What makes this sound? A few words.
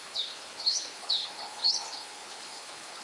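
bird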